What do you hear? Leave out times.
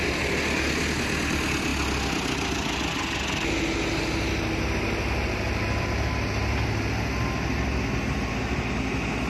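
Doosan wheeled excavator's diesel engine running steadily as the machine works, digging and swinging its boom with the load in the bucket.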